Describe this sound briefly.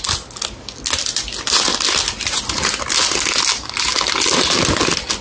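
Foil wrapper of a Bowman baseball card pack crinkling and tearing as it is ripped open.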